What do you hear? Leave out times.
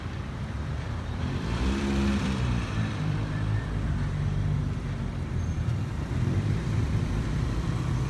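Street traffic rumbling steadily.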